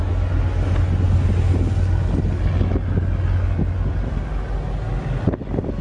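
Wind rushing over the microphone on the deck of a ship at sea, over the steady low drone of the vessel's engine. The level dips briefly about five and a half seconds in.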